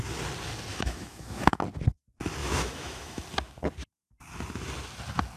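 Clear plastic cutter slicing down through a cube of kinetic sand: gritty crunching and crumbling of the packed sand with a few sharp crackles, stopping dead twice for a moment.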